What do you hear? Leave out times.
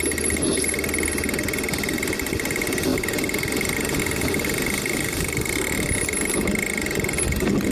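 Bike riding over a rough grassy dirt trail: a constant rumble and rattle from the ground, with a steady thin high whine throughout.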